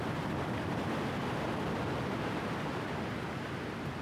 Madeira, Coast below ER101 /Camino dos Poios, Portugal - waves on pebble-beach2
Recorded with a Sound Devices 702 field recorder and a modified Crown - SASS setup incorporating two Sennheiser mkh 20 microphones.
3 September 2011, 17:59